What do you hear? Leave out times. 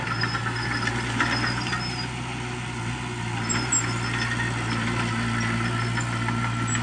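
Small Komatsu crawler bulldozer at work.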